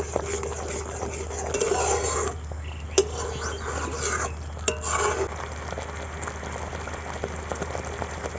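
Spatula scraping and stirring a thick, bubbling mango pudding mixture in a metal wok, with sizzling, sputtering and a few sharp clicks of the spatula against the pan. The mixture is thickening near the end of its cooking. A steady low hum runs underneath.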